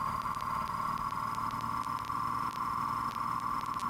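Piston engine of a light aircraft running at cruise power (24 inches manifold pressure, 2400 RPM), heard as a steady muffled drone with hiss through the headset intercom recording. Faint irregular ticks sound over it.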